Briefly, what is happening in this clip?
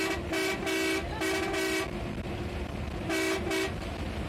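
Bus engine and road noise at highway speed, heard from inside the driver's cab.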